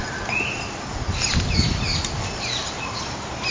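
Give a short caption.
Birds chirping outdoors.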